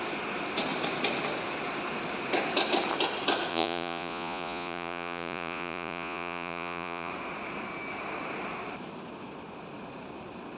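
Steady city traffic noise, an even wash of engine and road sound, with a quick run of about six sharp claps about two and a half seconds in.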